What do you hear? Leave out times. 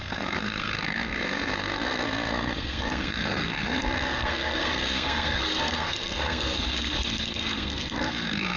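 Racing ATV engine heard from onboard at race pace, revving hard and dropping off again and again as the rider works the throttle and gears.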